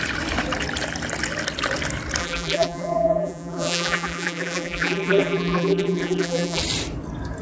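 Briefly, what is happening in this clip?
Water poured from a plastic bucket into shallow unglazed clay bowls, trickling and splashing as each bowl fills.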